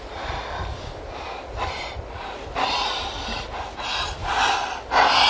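A man laughing and snorting in breathy bursts that grow louder toward the end, over a steady low rumble of wind on the microphone.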